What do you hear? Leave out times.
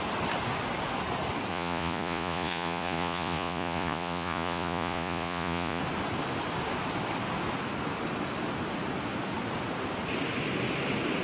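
Steady rushing outdoor background noise.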